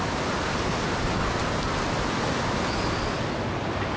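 Steady outdoor rushing noise, even across high and low pitches and level throughout, with no distinct events.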